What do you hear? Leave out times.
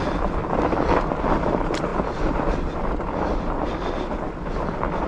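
Norco fat bike being ridden over a snowy trail: a steady rush of its wide tyres rolling over snow, mixed with wind noise on the microphone.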